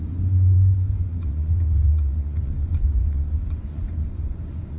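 Low in-cabin rumble of a Ford Fusion driving along: road and drivetrain noise heard from inside the car. It is heaviest for the first couple of seconds, then eases off.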